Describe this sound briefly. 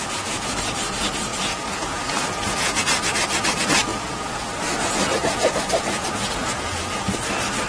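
Cloth rubbing back and forth over a phone's glass screen and edges, wiping off excess glue from a freshly re-glued screen.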